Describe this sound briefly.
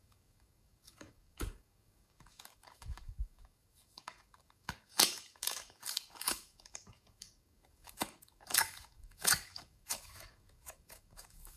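Soft clay and glossy slime being squeezed and stretched by hand. It makes scattered sticky crackles, clicks and tearing sounds in short clusters, with quiet gaps between them.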